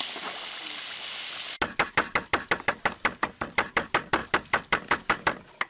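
Whole fish frying in a pan of hot oil, a steady sizzle. About one and a half seconds in it cuts to a cleaver chopping dried red chillies on a wooden board: sharp, rapid knocks about five a second, with a brief pause near the end.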